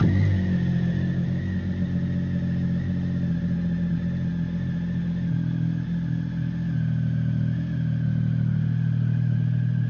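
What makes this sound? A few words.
motorcycle engine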